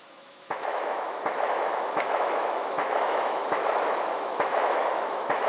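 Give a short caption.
Distant gunfire from a gun club.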